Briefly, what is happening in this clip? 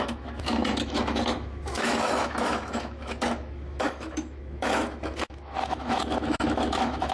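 Metal cutlery clinking and rattling as handfuls of gold-finish forks, spoons and knives are set down into a plastic drawer organizer tray, many irregular clinks in quick succession.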